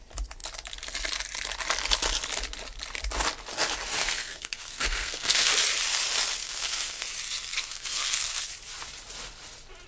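Foil trading-card pack wrappers crinkling and rustling in the hands, with small clicks of cards being handled; the crinkling grows denser for about a second around the middle.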